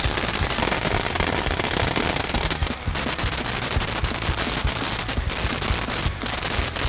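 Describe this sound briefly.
Wire-feed welder's arc crackling steadily as metal exhaust tubing is welded.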